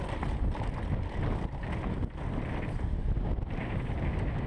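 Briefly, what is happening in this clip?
GT Fury downhill mountain bike ridden fast down a dirt trail: wind rushing over the helmet camera's microphone and tyres rumbling, with the bike rattling and knocking over the bumps.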